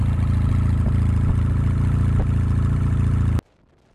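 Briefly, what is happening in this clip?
Yamaha XS2's air-cooled 650 cc parallel-twin engine idling steadily on the parked bike, loud and close.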